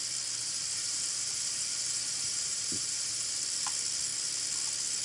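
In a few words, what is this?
electric motor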